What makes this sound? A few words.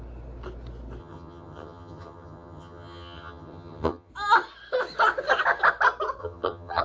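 laughter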